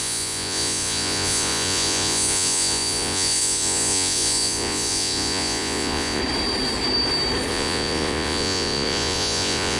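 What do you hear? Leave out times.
Freight cars of a passing train (covered hoppers, a tank car, a boxcar) rolling by: the steady noise of steel wheels on the rails.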